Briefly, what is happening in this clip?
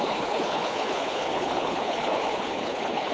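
Fast, shallow river riffle rushing and splashing over rocks close by, a steady rush of whitewater.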